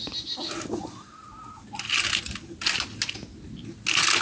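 Short bursts of hissing gas as the car's A/C service-port Schrader valve is pressed, letting pressurized refrigerant out. Three brief hisses, the last and loudest near the end.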